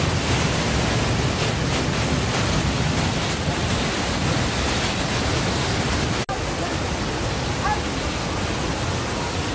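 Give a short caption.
Düden Waterfall's water crashing into its pool and rapids, a dense, even rush of white-water noise.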